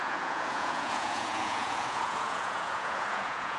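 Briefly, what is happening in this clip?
Steady jet engine noise in two parts.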